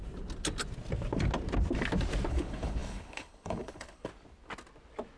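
Clicks and knocks of a Volkswagen car's door and fittings being handled as someone gets out, with one loud thump about one and a half seconds in. A low hum under them drops away about three and a half seconds in, leaving a few faint clicks.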